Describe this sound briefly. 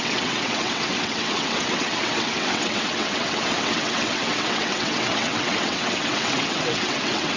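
Water gushing and splashing steadily over a bamboo-slat fish trap as the catch slides onto the slats.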